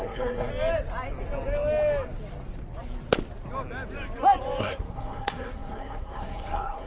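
Voices calling and chattering across a baseball field, with two sharp pops about three and five seconds in.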